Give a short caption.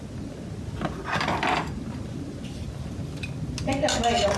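Metal clinking and clattering of tongs against a stainless steel pot and steamer basket.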